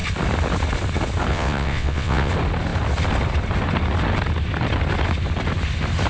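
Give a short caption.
Wind buffeting the microphone of a helmet-mounted action camera, over the rush and spray of a windsurf board planing across choppy water.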